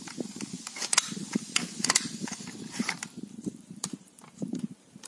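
Handling noise from an A&K M4 airsoft replica: irregular clicks and knocks of hands moving over its plastic stock and grip.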